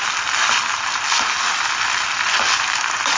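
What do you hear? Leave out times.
Hot tomato-paste sauce sizzling in a pot as drained penne is tipped in.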